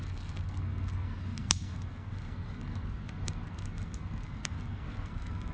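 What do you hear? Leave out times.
Campfire crackling.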